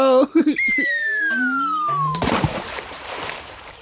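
A wavering voice crying out at the start, then a long falling whistle with a run of descending notes as the handbag drops, ending in a splash about two and a half seconds in as it lands in a puddle, which then fades away.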